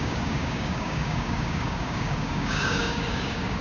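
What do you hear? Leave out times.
Steady low rumble of distant road traffic.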